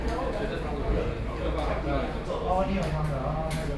富岡里, Yangmei City - In the restaurant
In the restaurant